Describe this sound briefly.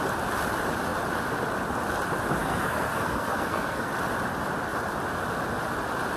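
River whitewater rapids rushing loudly and steadily around a kayak, heard close up from the boat.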